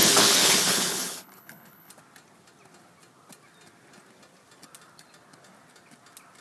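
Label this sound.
milking machine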